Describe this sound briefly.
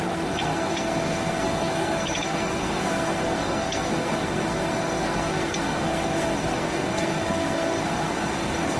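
SOEKS handheld dosimeter's Geiger counter sounding short, high beeps at irregular intervals, now and then in quick runs of several, each beep a detected radiation particle. A steady electrical hum runs underneath.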